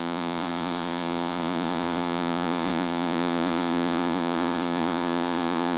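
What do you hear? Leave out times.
Container truck's diesel engine pulling steadily up a climb and passing close by, its note dropping lower as it goes past.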